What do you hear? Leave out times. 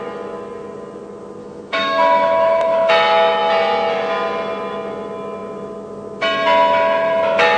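Clock-tower bells chiming a short descending tune.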